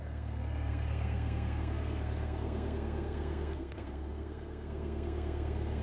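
JLG 600A boom lift's engine running at a steady idle, with a single click about three and a half seconds in and a brief dip in level.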